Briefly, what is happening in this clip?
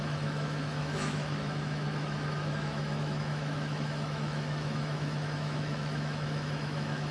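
Okuma MU-500 five-axis machining center running a turning operation, its rotary table spinning the workpiece: a steady machine drone with a strong low hum.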